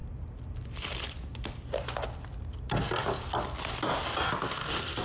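Paper wrapping crinkling and tearing as it is peeled by hand off a surprise-ball gift, in irregular rustles and snaps that come thicker from about three seconds in.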